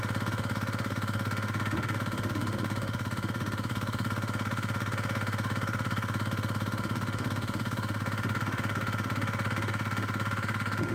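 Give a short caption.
Diesel walk-behind tractor engine running steadily under load as it pulls a plough through soft soil.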